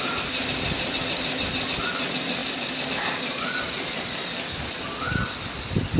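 Handmade miniature steam locomotive model hissing steadily as its wheels and rods turn, the hiss fading near the end. A short rising chirp repeats about every second and a half, and a few light knocks come near the end.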